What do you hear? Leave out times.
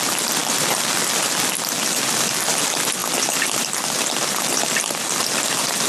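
Rain falling and dripping onto wet pavement: a steady wash of noise dotted with many small drip ticks, growing slightly louder.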